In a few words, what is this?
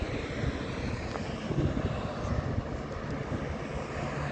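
traffic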